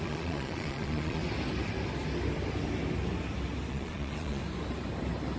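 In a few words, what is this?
vehicle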